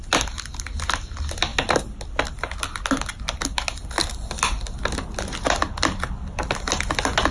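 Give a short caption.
Fingernails tapping rapidly and irregularly on the cardboard packaging of boxed chocolate bars, many quick light taps like typing.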